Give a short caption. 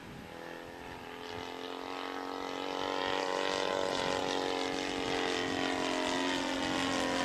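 Radio-controlled MXS aerobatic airplane's engine and propeller droning overhead, the pitch rising and falling as it manoeuvres.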